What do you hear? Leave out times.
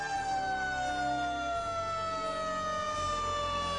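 Fire engine siren in one long, slow downward wail, its pitch falling evenly throughout, with the truck's engine rumbling low underneath.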